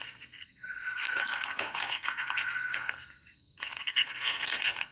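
Sheet of thin kami origami paper crinkling and rustling as it is folded and creased by hand, in two spells of handling with a short pause between and a sharp crack about one and a half seconds in.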